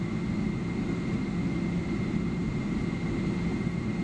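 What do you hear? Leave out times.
Boeing 777-300ER's GE90-115B turbofan engines at idle while the airliner taxis, heard from inside the cabin: a steady low rumble with a thin, steady high whine.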